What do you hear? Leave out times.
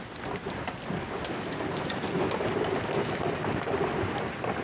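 Rain falling on asphalt pavement, with many separate drop ticks in a steady hiss.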